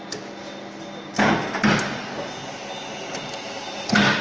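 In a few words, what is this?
paper cutter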